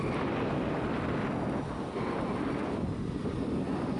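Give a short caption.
Wind buffeting the microphone of a camera riding on a moving electric go-kart, over the kart's running noise on the track.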